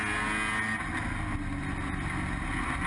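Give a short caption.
Race car's 12A rotary engine (first-generation Mazda RX-7, IT7 class) running hard under racing load.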